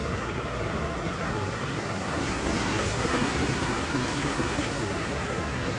Utena, Lithuania, old willow tree in wind
I know this old willow tree from my teens. It was looking monstrous even then and now, after all years, the tree is starting to fall apart. Several gigantic branches are broken and lay on the ground. It's dangerous to stand under the willow in windy days because you don't know what branch will break and fall down. Maybe some day I will not find the willow standing, so today I have recorded it in the wind. Just placed small mics in the cracks in the bark....
16 May, 16:40